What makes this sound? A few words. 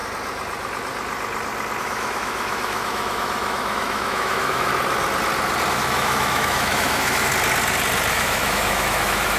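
tractor engine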